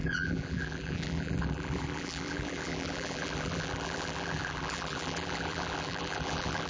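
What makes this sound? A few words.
fire engine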